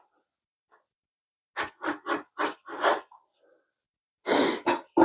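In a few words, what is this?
metal file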